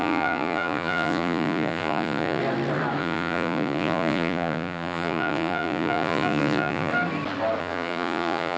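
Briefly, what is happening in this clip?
Enduro motorcycle engines running and revving on a dirt track, several at once, their pitch rising and falling continually as the riders accelerate and back off.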